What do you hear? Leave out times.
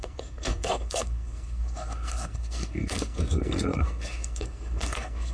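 Cardboard Priority Mail mailer being slit open with a knife and handled.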